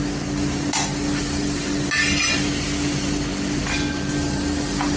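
A steel spoon scraping fried onions out of a brass uruli onto a steel plate, with sharp metal clinks about a second in and twice just after two seconds, and lighter ones later. A steady hiss of hot ghee sizzling in the pan runs underneath.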